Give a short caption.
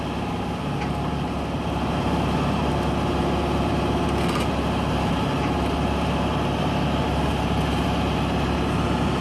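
Engine of the machine carrying a CID hydraulic tree shear running steadily as the shear cuts through a rubber truck tire.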